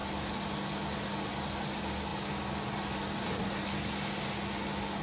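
Steady motor hum with a low tone, and a brief light knock about three and a half seconds in as a glass lid is handled over the wok.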